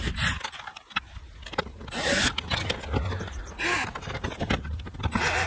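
Plastic lower steering-column shroud being refitted and its screws driven in with a cordless drill-driver: a few short bursts of scraping, with scattered clicks.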